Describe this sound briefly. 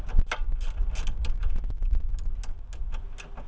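Irregular clicks and knocks of metal headlight mounting bolts and hand tools being handled, over a steady low rumble.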